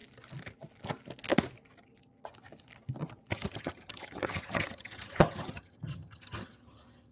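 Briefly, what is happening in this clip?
A cardboard trading-card blaster box being torn open and its plastic wrap crinkled, in several bursts of tearing and rustling with short pauses between.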